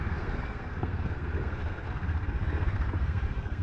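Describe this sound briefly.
Motor scooter ridden slowly, at about 25 km/h, over a rough dirt road: steady engine and ride noise, dominated by a dense low rumble.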